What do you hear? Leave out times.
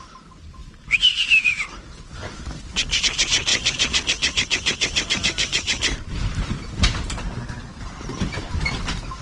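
Sheep bleating a few times in a pen, mixed with short high-pitched whistling sounds.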